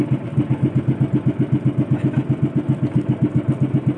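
Small boat engine idling with a steady, rapid chug of about eight beats a second.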